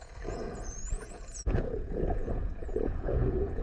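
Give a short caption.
Bottlenose dolphins whistling underwater.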